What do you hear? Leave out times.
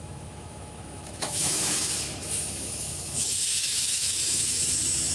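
Two bursts of compressed-air hiss from a semi truck's air brake system.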